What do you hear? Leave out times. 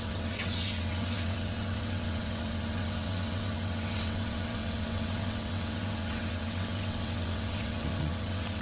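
Operating-theatre equipment.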